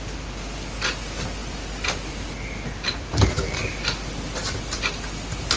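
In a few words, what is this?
clock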